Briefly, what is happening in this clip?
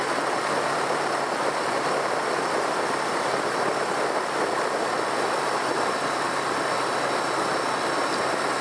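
1982 Yamaha XJ650's air-cooled inline-four engine running steadily at highway cruising speed, mixed with heavy wind and road rush.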